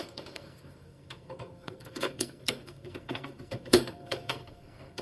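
Screws being driven into a graphics card's metal mounting bracket in a PC case: a run of small, irregular metallic clicks and ticks, with one louder click about three and a half seconds in.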